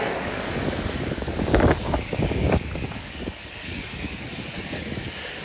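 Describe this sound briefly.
Nissan Patrol driving off-road.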